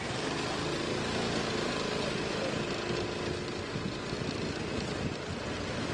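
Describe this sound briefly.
Wind buffeting the microphone on a moving motorbike, with the bike's engine and road noise underneath, steady and gusting throughout.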